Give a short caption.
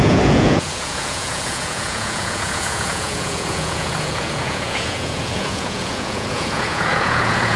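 Scania V8 truck engine running loud under load, its note stepping up and shifting.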